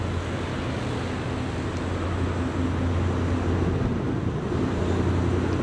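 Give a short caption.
KTM Class 24 diesel-electric locomotive hauling a train and running past: a steady low engine drone grows louder as it approaches.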